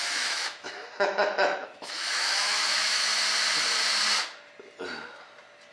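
Power drill running in bursts: one run stops about half a second in, a few knocks follow, then a steadier run of about two and a half seconds, and a short burst comes near the end.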